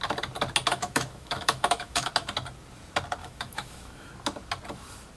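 Keystrokes on a computer keyboard typing a short phrase: a quick run of clicks for about three and a half seconds, then a few last taps about four and a half seconds in.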